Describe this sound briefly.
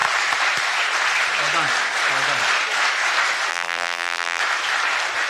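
Steady applause from many people clapping.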